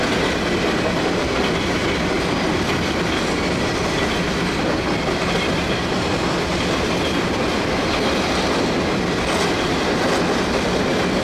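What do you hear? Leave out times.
Freight train of empty grain hopper cars rolling past, with steady clickety-clack and rumble from the wheels on the rails.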